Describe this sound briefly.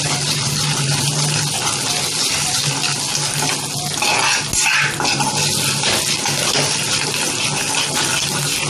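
Hot oil sizzling in a kadhai as Kashmiri red chilli powder fries in it with turmeric and asafoetida.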